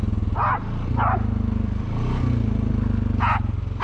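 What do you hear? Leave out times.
Honda Foreman 500 ATV's single-cylinder four-stroke engine running steadily under way.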